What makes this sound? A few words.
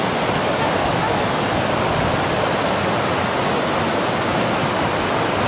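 rushing noise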